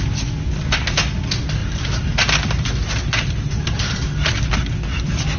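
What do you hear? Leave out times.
Handling noise.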